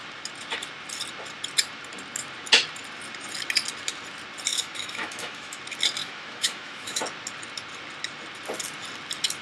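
Aluminium foil crinkling in irregular small crackles and clicks as it is pressed and twisted around fingertips: foil wraps holding nail-polish-remover-soaked cotton on the nails. The sharpest crackle comes about two and a half seconds in.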